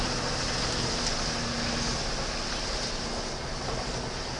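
Ford truck's engine running as the truck drives slowly, heard from inside the cab with the window down: a steady low hum with an even hiss over it.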